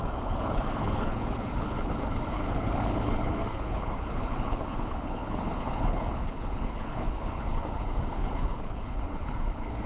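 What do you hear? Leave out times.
Motorcycle riding and gathering speed through city traffic: a steady rumble of wind on the microphone, engine and road noise.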